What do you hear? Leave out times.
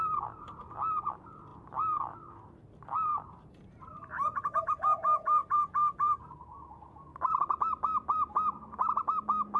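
Zebra dove (perkutut) singing: a series of short, clipped cooing notes broken by fast runs of rapid notes, with a few lower notes in between.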